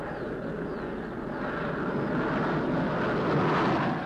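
Jet fighter engines running: a dense rushing noise that builds steadily louder, with faint falling whistles high above it.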